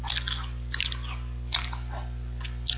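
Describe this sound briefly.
Close-up crunching and chewing of Pringles potato chips: many short crisp crunches.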